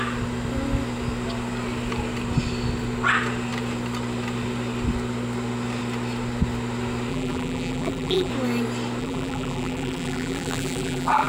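A steady low electrical hum, with a few brief faint voice sounds and a sharp click about six and a half seconds in.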